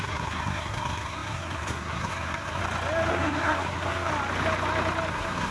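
Swaraj 855 FE tractor's three-cylinder diesel engine running steadily while the tractor pulls a loaded trailer.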